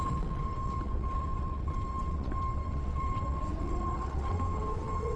Brussels National Airport, just before flying with delay to Lyon.
à laéroport de Zaventem, avant de prendre mon vol qui avait du retard.
Steenokkerzeel, Belgium, 8 November